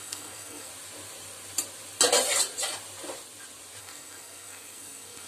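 Sliced onions sizzling steadily in hot oil in a kadhai. A single click comes a little before two seconds in, then a spoon stirring and scraping the pan for about a second.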